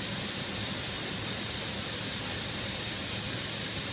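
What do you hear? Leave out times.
MotionMaster 5-axis CNC router with its 10 HP spindle running at speed: a steady high whine over a constant rushing noise.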